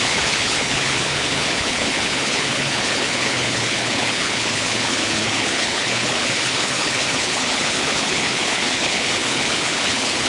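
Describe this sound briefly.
High-pressure water jet from a pressure washer lance spraying onto a bare vehicle chassis and engine: a steady rushing hiss of water.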